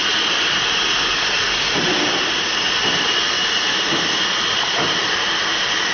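Merchant Navy class Pacific steam locomotive hissing steadily as it is turned on a turntable, with a soft knock about once a second.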